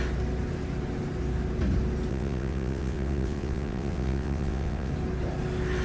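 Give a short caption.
Steady hum of running machinery, with a constant low drone and a held tone, stretches of added hiss, and a few sharp clicks or knocks.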